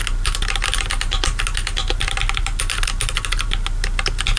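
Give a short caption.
Fast, continuous typing on a stock Keychron Q1, a gasket-mounted 75% mechanical keyboard in an aluminium case, fitted with Gateron Phantom Brown tactile switches.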